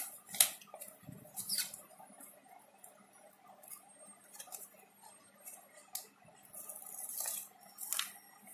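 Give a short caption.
A paper sticker sheet rustling and crinkling in the hands as it is handled and a sticker is peeled off, in irregular patches, with a few sharp clicks.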